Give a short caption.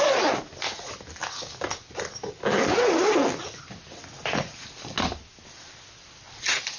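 Zipper on a clear vinyl bedding-set storage bag being unzipped in three long pulls.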